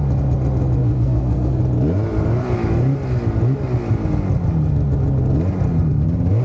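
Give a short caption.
Snowmobile engine under throttle, the revs rising and falling again and again as the throttle is worked, with longer stretches held at steady revs between the bursts.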